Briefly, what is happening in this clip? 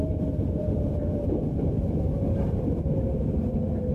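Running sound heard aboard a JR 413 series resistance-control electric train car (KuMoHa 413-3): heavy steady rumble with a motor whine whose pitch falls slowly and steadily, as the train slows.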